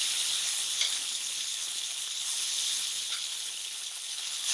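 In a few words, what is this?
sizzling meat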